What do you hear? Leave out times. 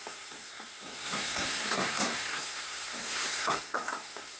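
Kimchi fried rice with pork belly sizzling in an iron wok, with a steady hiss. It is stir-fried with a spatula that scrapes and knocks against the pan many times at an irregular pace.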